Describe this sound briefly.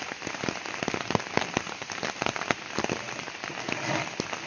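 Steady rain, a dense patter of drops falling on corrugated roof sheets and wet ground.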